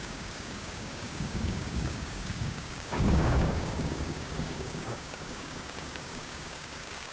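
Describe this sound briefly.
Thunderstorm: steady rain with rolling thunder.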